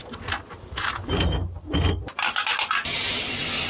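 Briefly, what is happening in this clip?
Clicking and scraping as metal dumbbells are handled.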